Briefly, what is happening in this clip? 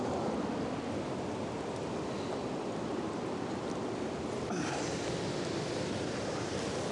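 Steady rush of a river pouring over a weir, heard from the bank.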